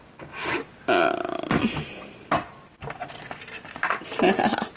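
Hand-handling noise among objects on a shelf of energy drink cans: rubbing and rustling, with two sharp knocks a little under a second apart, busier toward the end as a paper note is reached for.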